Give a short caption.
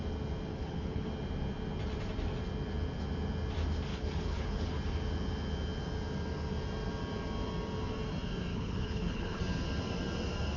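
West Midlands Railway electric multiple unit moving along the platform: a steady rumble of wheels on rail with a high, steady electric whine.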